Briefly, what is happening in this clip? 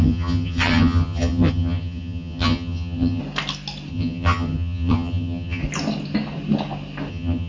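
Eating porridge with a metal spoon.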